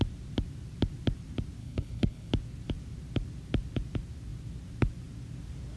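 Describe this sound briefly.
Stylus tip tapping on a tablet's glass screen while handwriting words.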